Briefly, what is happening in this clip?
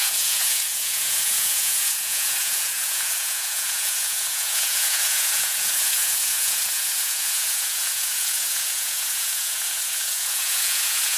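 Food frying in hot oil in a black iron wok over a wood fire.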